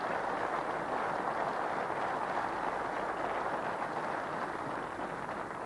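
Studio audience applauding steadily, easing off slightly near the end.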